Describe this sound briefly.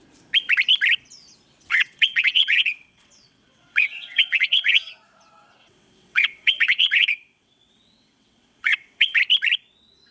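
Red-whiskered bulbul singing.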